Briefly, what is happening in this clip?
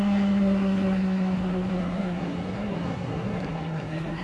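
BMW E36 M3 inline-six heard from inside the cabin, running in gear with a steady drone whose pitch sinks slowly as the revs fall.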